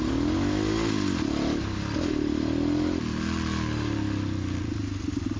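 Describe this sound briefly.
KTM supermoto's single-cylinder engine running at low speed.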